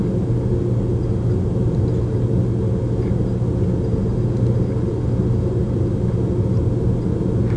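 Steady low background hum, even in level throughout.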